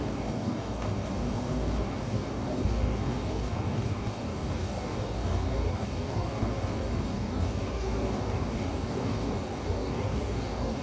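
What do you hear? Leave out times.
Large high-pressure gas burners under big aluminium cooking pots, running with a steady loud rush.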